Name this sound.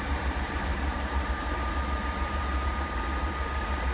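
helicopter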